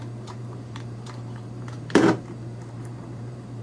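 Dry twigs and a hot glue gun being handled while twigs are glued onto a broom stick: faint scattered clicks and rustles, with one louder brief noise about one and a half seconds in. A steady low hum sits underneath.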